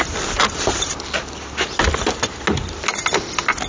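Keys jangling on a key ring hanging from the lock of a car-roof snowboard rack, with irregular clicks and knocks as a snowboard is set into the rack and clamped.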